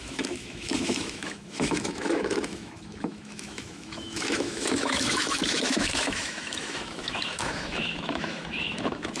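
Handling sounds of fish being taken out of a bag of ice water: scattered knocks and rustling, with a louder spell of sloshing and splashing water about four and a half to six seconds in as a bass is lifted out.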